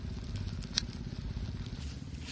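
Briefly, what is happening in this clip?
Charcoal fire under a wire grill crackling faintly with scattered sharp clicks, over a steady low rumble.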